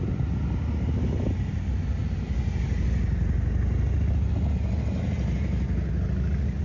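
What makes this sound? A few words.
motorcycle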